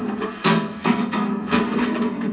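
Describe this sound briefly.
Metal extension rod of a mortiser's stop system being slid and pulled out: a metal-on-metal sliding scrape with a steady drone, broken by several sharp clicks and knocks.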